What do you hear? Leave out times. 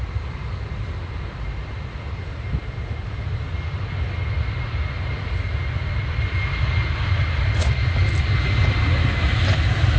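Airbus A330 twin-engine airliner taking off at full thrust.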